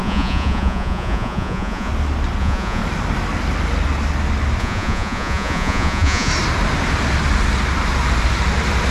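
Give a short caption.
Wind buffeting the microphone in a low, uneven rumble over a steady rush of road traffic on a wet road.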